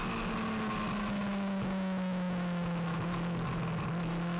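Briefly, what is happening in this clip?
Yamaha R1 sport bike's inline-four engine at racing speed, heard onboard: revs fall as it slows for corners and rise again as it accelerates out, with a few gear changes, over a constant rush of noise.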